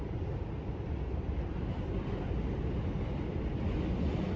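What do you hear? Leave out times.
New York City subway train in motion, heard from inside the car.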